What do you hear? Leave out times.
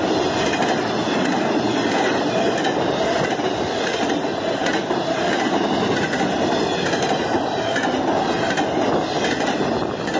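CSX intermodal freight train passing close by.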